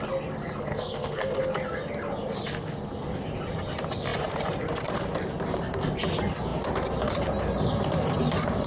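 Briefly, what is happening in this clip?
Young white doves moving about a wire cage: irregular sharp clicks, ticks and scratches of feet, beaks and feathers against the wire and the litter-strewn floor, with a faint wavering tone underneath.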